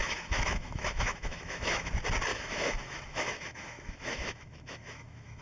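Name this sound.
boat engine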